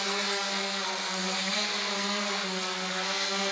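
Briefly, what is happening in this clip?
Omni Hoverboard, a rider-carrying multi-rotor electric hoverboard, in flight: its propellers give a steady buzzing hum at one held pitch with overtones, over a rushing hiss of rotor wash.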